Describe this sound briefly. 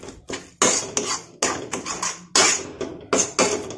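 A metal spoon stirring a thick dal paste in a metal kadhai.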